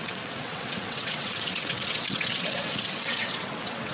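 Water running from a garden hose and splashing steadily onto a wet concrete curb and pavement.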